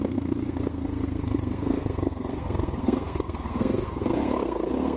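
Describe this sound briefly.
Single-cylinder four-stroke dual-sport motorcycle engine running under way, the throttle opening and closing.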